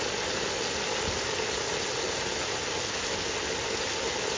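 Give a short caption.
Steady rushing hiss of a water spray hitting soaked wood mulch.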